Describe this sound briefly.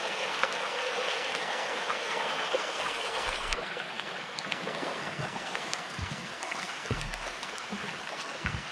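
A shallow rocky mountain stream rushing, a steady wash of water.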